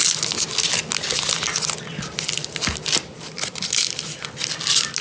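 Butter paper crinkling and rustling in irregular crackles as it is rolled and pressed tightly around a log of minced beef.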